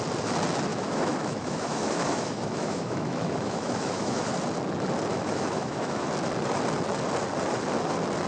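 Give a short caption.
Steady rush of wind and tyre noise from a car driving along a road, with wind buffeting the microphone held at the car's side.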